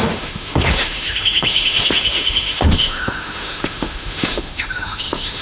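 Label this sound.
birds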